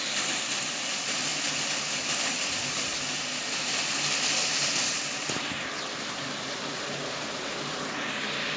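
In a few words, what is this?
fountain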